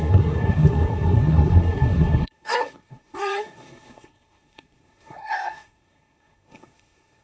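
Steady low road rumble inside a moving car, which cuts off about two and a half seconds in. Then a baby makes three short babbling sounds.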